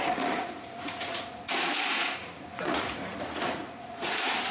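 Kitchen clatter from a metal sheet pan and the warming drawer under a wall oven: sharp metallic knocks, a scraping slide, more knocks, with a faint steady tone underneath.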